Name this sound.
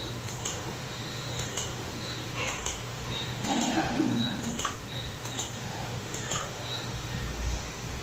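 computer mouse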